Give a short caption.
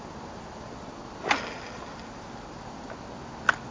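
Three short, sharp clicks over a faint steady hiss.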